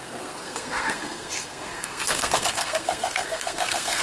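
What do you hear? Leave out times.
Domestic pigeons cooing.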